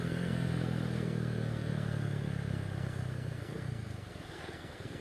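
Single-cylinder four-stroke engine of a Honda Astrea Grand moped, breathing through a swapped-in Honda Supra X 125 FI muffler, running steadily under way; about three seconds in the engine note falls and quietens as the bike slows.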